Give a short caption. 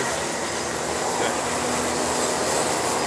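A pack of Rotax Micromax 125cc two-stroke kart engines running at race pace.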